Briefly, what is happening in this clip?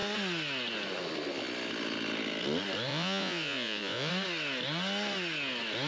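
Stihl MS 391 two-stroke chainsaw delimbing hardwood: the engine revs up and drops back again and again as it makes quick cuts through the limbs.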